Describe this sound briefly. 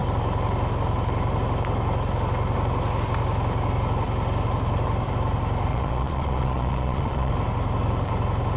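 A steady low rumble with a faint hum above it, unchanging in level.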